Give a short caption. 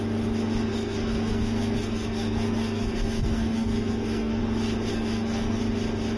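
Steady hum of a pressure washer running while a wet alloy car wheel is scrubbed with a nylon-bristled wheel brush, bristles rubbing over the rim. Scattered knocks.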